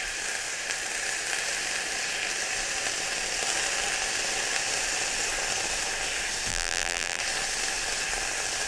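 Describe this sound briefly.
Food frying: a steady sizzle.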